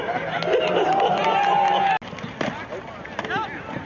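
Several people shouting and calling out at once, one voice holding a long call about a second in. The sound cuts off abruptly just past halfway, and quieter shouting follows.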